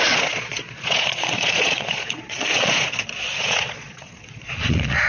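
Crinkling and rustling of newspaper lining a crate of mangoes as it is folded back and the fruit is handled, in irregular crackly bursts. A louder, lower sound comes about four and a half seconds in.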